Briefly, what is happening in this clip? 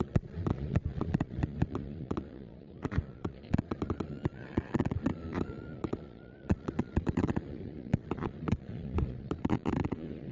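Fireworks display.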